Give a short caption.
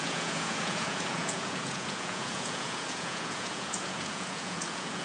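Pot of budae jjigae stew bubbling on a portable gas stove: a steady hiss with scattered small pops.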